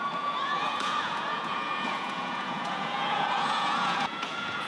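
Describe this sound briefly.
Badminton rally sounds: racket strikes on the shuttlecock, shoes squeaking on the court and raised voices from players and crowd.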